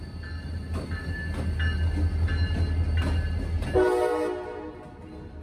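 A CSX diesel freight locomotive passes close by, its engine rumble growing louder and then dropping away suddenly as it goes past about three and a half seconds in. A brief loud pitched tone rings out at that moment, and the tank cars rolling behind it make faint rhythmic wheel clicks.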